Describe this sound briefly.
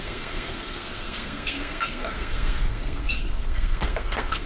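Mushrooms sizzling as they sauté in a nonstick frying pan on a portable gas stove, a steady hiss.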